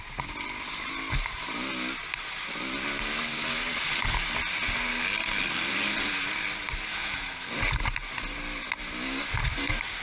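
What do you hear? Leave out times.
1996 Honda CR250 single-cylinder two-stroke engine revving up and down as the dirt bike is ridden, heard from a helmet-mounted camera with wind noise and knocks from the bumps.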